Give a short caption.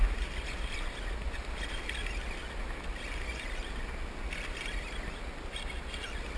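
Water sloshing and splashing around a kayak as a hooked bass is brought in through thick weeds, over a steady low rumble on the camera microphone.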